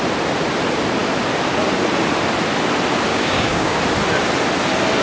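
Merced River rapids rushing steadily over boulders: a loud, even roar of whitewater.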